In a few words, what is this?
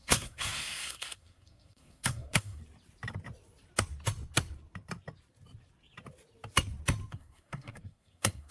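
impact driver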